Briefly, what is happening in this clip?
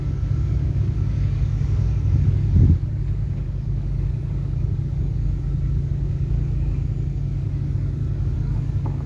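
A steady motor-vehicle engine hum.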